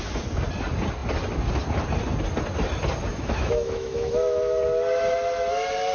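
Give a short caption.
East Broad Top No. 16, a 2-8-2 steam locomotive, rolling along the track: steady wheel-and-rail noise with many small clicks.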